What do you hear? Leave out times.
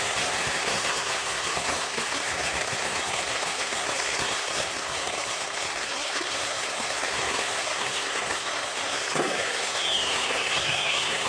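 Ground firework fountain spraying sparks, with a steady hiss and dense crackling.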